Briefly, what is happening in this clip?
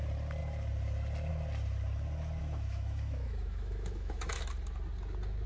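Jeep Wrangler engine running low and steady as it drives off-road, with repeated crackling and snapping of dry reed stalks and brush under the tyres.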